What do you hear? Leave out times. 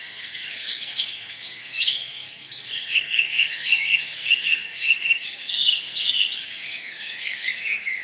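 A chorus of small birds chirping and singing: many quick, overlapping calls.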